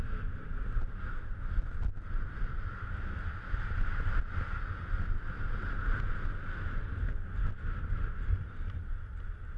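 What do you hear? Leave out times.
Skis hissing and scraping over wind-crusted snow on a downhill run.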